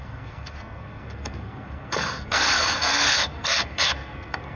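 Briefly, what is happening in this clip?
Cordless drill-driver driving a screw into a fuel filter housing lid.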